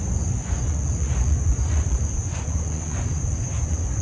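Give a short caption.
Crickets trilling steadily at a high pitch.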